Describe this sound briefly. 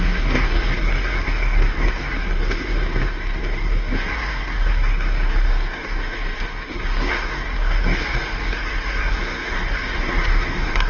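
Dirt bike engine running and revving up and down while riding a rough trail, with clattering and scraping, and a couple of sharp knocks.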